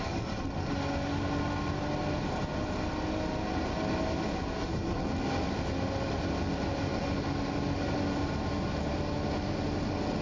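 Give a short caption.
Porsche 911 Turbo's turbocharged flat-six through a Supersprint sport exhaust under track driving, with wind and tyre noise. The engine note holds low through a slow corner.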